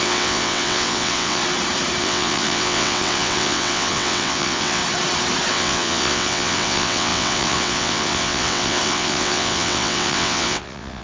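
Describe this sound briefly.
Ship's ventilation or air-conditioning blower on the deck of a docked paddle-wheel boat, running as a loud, even rush with a steady low hum and a faint high whine.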